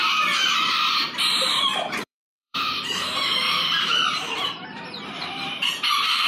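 Miniature bantam roosters crowing and clucking, in long calls. The sound cuts out for a moment about two and a half seconds in.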